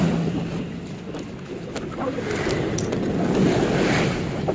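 Low rumbling background noise that swells and fades, with a couple of faint metal clicks as clutch springs and parts are handled and fitted into a motorcycle clutch.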